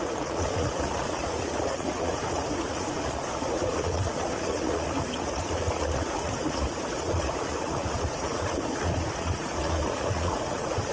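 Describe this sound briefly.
Small waterfall splashing steadily into a rocky pool, a constant rushing and gurgling of falling water.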